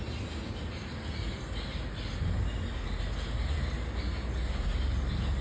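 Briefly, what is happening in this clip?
Outdoor garden ambience: a steady low rumble on the phone microphone with faint bird calls.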